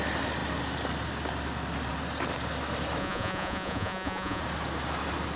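Toyota 4Runner's engine running at low revs as it crawls over rocks, a steady low hum with one light knock about two and a half seconds in.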